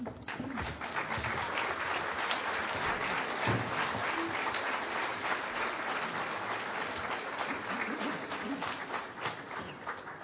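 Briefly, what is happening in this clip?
Audience applauding in a hall, in two rounds.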